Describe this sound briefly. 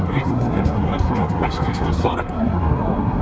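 Infiniti Q50 driving at speed, heard inside the cabin: a steady low engine drone with tyre and road noise.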